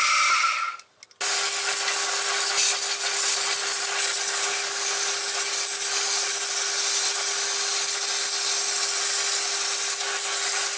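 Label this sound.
vacuum cleaner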